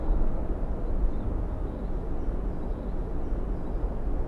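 Open-air ambience: a steady low rumble of outdoor noise with a few faint bird chirps, one clearer chirp near the end.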